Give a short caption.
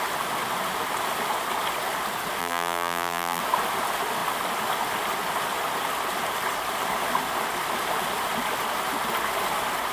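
Fast-flowing stream rushing and gurgling over rocks, a steady even rush, with a few brief ticks standing out.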